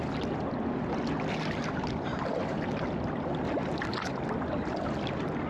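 Sea kayak being paddled on open water: a steady wash of moving water with faint paddle splashes and drips.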